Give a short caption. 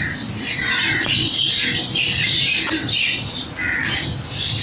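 Birds chirping and calling at irregular intervals, with a few longer gliding calls.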